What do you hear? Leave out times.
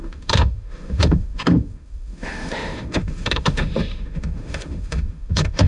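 Irregular sharp clicks and knocks of a ratcheting wrench and metal fittings being handled while a brass air-line fitting on a truck's dash air valve is tightened by hand.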